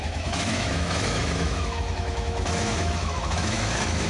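Air-cooled single-cylinder dual-sport motorcycle engine running with a steady low rumble, warming up while residue smokes off the hot exhaust header.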